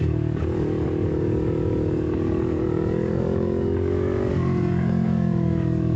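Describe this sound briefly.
Yamaha MT-03's 321 cc parallel-twin engine through an SC-Project full exhaust, under way.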